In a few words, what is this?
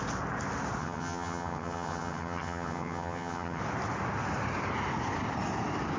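road traffic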